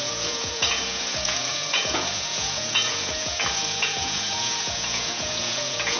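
Chopped onions with ginger-garlic paste sizzling in hot oil in a metal wok, stirred with a wooden spatula that scrapes or knocks against the pan every second or so.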